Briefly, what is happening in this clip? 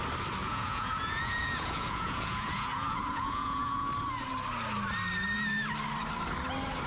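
Drift car's engine revving up and down through repeated slides, with the tyres squealing steadily, heard from inside the cabin.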